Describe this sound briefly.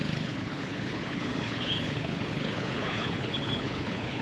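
Riding a motorbike through busy city traffic: the bike's engine hum and steady road noise, with other motorbikes and cars around.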